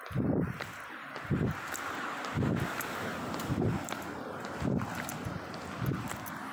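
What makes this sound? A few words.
traffic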